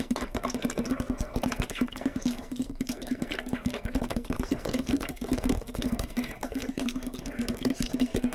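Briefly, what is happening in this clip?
A tin can handled close to the microphones.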